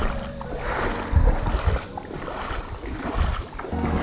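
Water sloshing and splashing, with low rumbles of wind on the microphone, loudest about one and a half seconds in.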